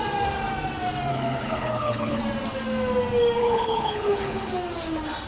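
Hitachi GTO-thyristor VVVF inverter on a Kobe Municipal Subway 1000-series train whining with a steadily falling pitch as the train slows under electric braking. The whine fades out near the end, followed by a click.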